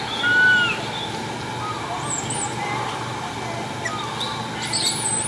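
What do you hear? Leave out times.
Outdoor bird chirping and calling throughout, with a few louder short rising-and-falling calls standing out.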